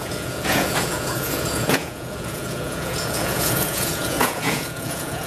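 A few sharp clicks of small metal lock parts handled and fitted together by hand, over a steady factory background noise with a faint constant tone.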